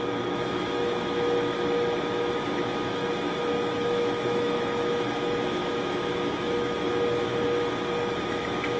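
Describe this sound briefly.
British Rail Class 92 electric locomotive with its auxiliary machinery running: a steady whirring hum carrying one strong even tone.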